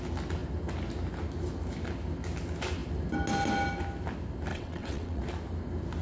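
Butter being scraped off its paper wrapper with a spatula into a glass bowl: soft scrapes and paper crinkles, with a short squeak about three and a half seconds in. A steady low hum runs underneath.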